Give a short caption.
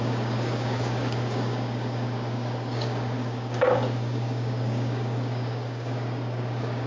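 Soft wet cutting and scraping of a flexible boning knife drawn along the bones of a salmon as it is filleted, over a steady low hum.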